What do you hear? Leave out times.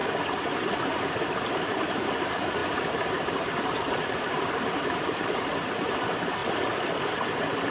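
Small stream running over rocks, a steady wash of water.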